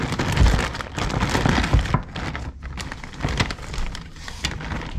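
Clear plastic packaging bags crinkling and rustling as they are torn open and handled to get a coil of battery cable out, with a couple of dull bumps.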